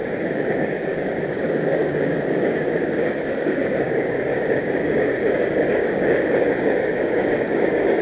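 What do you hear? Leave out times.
Mountain stream rushing steadily over boulders and a small cascade.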